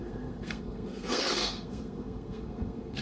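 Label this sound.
wooden frame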